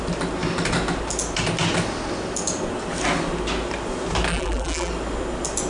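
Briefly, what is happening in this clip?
Computer keyboard being typed on: irregular key taps, a few at a time.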